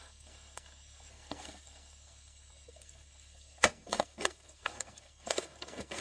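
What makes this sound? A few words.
water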